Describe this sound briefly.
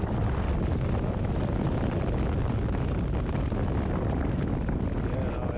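Motorcycle riding at road speed: the engine runs steadily under heavy wind rush on the microphone, a loud, even rumble.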